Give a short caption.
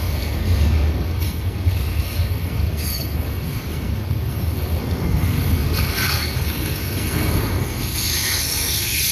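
Double-stack freight cars rolling past with a steady low rumble, their wheels squealing on and off as they take the curve.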